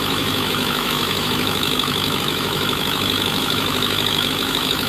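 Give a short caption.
Heavy machinery engines running steadily: a low hum that wavers slightly in pitch under a constant hiss, with no break.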